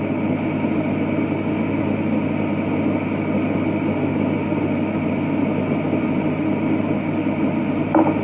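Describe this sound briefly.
Bullet-style personal blender running steadily, its motor blending a fruit-juice smoothie in the locked-on cup. A single sharp click comes shortly before the motor shuts off.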